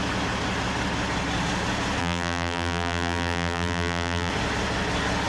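Kenworth semi truck's diesel engine running steadily while the truck is backed into a shop.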